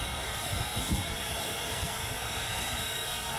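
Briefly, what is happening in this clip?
Steam locomotive 475, a 4-8-0, standing at the water tower while its tender is filled.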